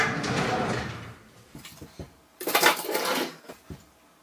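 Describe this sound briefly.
Wooden vanity drawers being slid into the cabinet and pushed shut.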